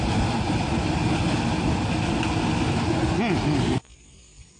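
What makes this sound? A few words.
gushing water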